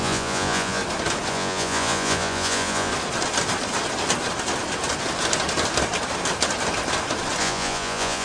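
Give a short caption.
Steady rain falling on a roof, a dense hiss of many small drop impacts.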